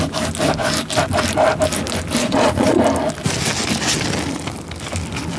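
Kitchen knife slicing through a raw salmon fillet on a wooden cutting board: a quick run of scraping, sawing strokes that thin out and grow quieter near the end as the slice is handled.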